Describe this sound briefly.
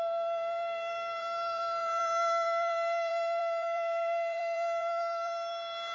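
Federal Signal 2001 DC rotating outdoor warning siren sounding a steady single-pitch tone.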